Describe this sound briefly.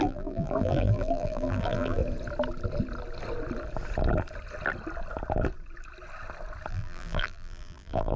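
Muffled underwater water noise picked up by a submerged action camera: gurgling and sloshing as the swimmer moves through the water, with scattered sharp clicks and knocks.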